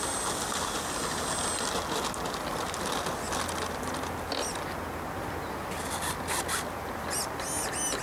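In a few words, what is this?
wind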